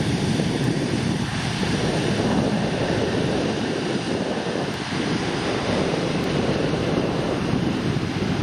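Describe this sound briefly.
Twin rear-mounted turbofans of a Gulfstream business jet running at taxi power: a steady, even jet noise with a broad hiss over a low rumble.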